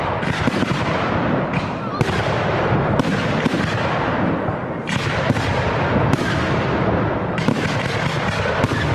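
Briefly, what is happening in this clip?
Aerial firework shells bursting in quick succession.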